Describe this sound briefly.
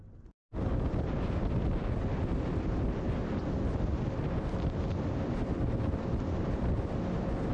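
Boat running fast through the sea: water and spray rushing along the hull, with heavy wind buffeting the microphone and a faint steady hum.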